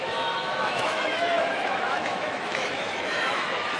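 Boxing arena crowd: many voices shouting and calling at once, with one sharp knock about a second in.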